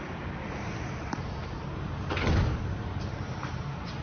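A dishwasher drawer is pushed shut by hand: a light click just over a second in, then a single thump as it closes about two and a half seconds in.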